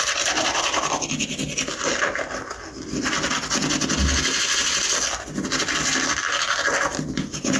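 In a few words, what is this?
toothbrush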